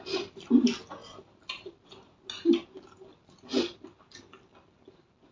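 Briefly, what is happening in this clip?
Close-miked chewing of a mouthful of rice and beans, with soft wet mouth sounds coming in irregular bursts.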